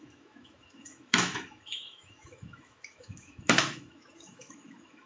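Plastic water bottle with some water in it, flipped and hitting a tiled floor in a bottle-flip game: two sharp thuds, about a second in and again near three and a half seconds in, the second the louder, each with a short tail.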